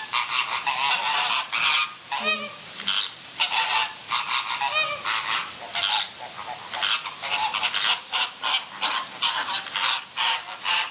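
A flock of flamingos honking: many short, goose-like calls overlap in quick succession. Two longer wavering calls come about two and a half and five seconds in.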